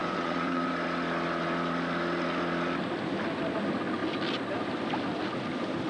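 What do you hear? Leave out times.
Motorboat engine running steadily at cruising speed, with water noise.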